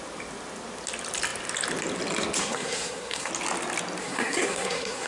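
Hands squeezing and kneading wet fermented Christmas melon pulp in a plastic sieve: squelching, with juice dripping and splashing through. From about a second in, the small wet clicks and splashes come thicker and faster.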